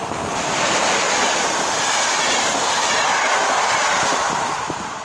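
EP07 electric locomotive and its intercity passenger coaches passing close by at speed, a steady rush of wheel and rail noise with clattering wheels. It is loudest as the train goes by and fades near the end.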